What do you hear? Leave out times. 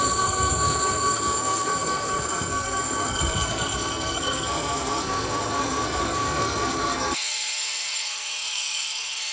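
Insert face mill on a vertical milling machine taking a facing pass across the base of a dividing-head tailstock: the spindle runs steadily with a high whine and cutting noise.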